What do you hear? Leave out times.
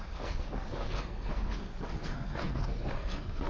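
Footsteps of someone walking, irregular short knocks over a low rumble, with other people's voices talking in the background.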